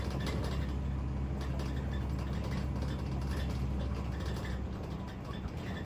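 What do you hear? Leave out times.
Scania N94UD double-decker bus's diesel engine, heard from the upper deck, pulling steadily with a low drone, while seat frames and fittings rattle.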